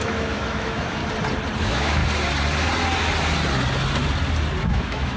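A car engine running close by over steady street noise, with a sharp thump about five seconds in like a car door slamming shut.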